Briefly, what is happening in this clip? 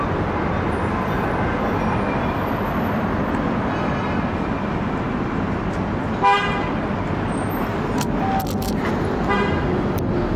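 Steady city street traffic noise.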